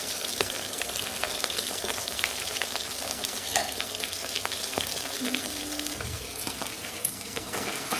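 Cornflour-coated marinated chicken pieces deep-frying in hot oil in a kadai: a steady sizzle full of small crackles, with a couple of sharper pops.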